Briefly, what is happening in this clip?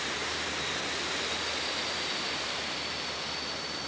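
Steady rushing noise of flowing water, even and unbroken.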